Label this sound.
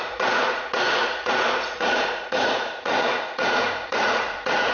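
hammer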